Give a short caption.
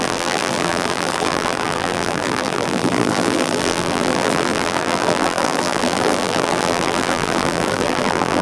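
Sea surf washing in, a steady rush of noise that swells and eases slowly.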